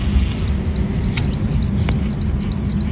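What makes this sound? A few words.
bird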